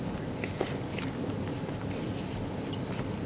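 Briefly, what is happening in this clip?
A cat grooming itself: faint, wet clicking of its tongue licking its paw and fur, scattered irregularly over a steady low hiss.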